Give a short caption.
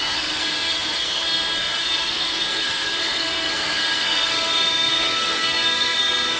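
Wire-recycling turbo mill and separator running: a loud, steady machine whine made of several high tones over a constant noise.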